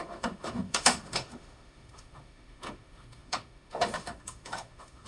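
Scattered light clicks and taps of expansion cards and sheet metal being handled in the card slots of an open desktop PC tower case, with a short lull partway through.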